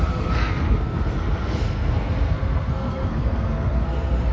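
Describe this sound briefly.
Street traffic with TVR rubber-tyred guided trams passing, a steady low rumble of tyres and running gear.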